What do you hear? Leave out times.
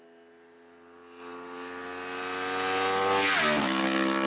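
2024 Yamaha R1's crossplane inline-four through an open titanium Akrapovic Racing Line exhaust with no dB killer, approaching at steady revs from a distance and growing louder.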